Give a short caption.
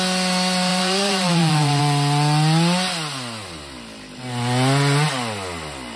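Chainsaw ripping lengthwise through an oak log in a homemade Alaskan-style chainsaw mill, running at high revs under load.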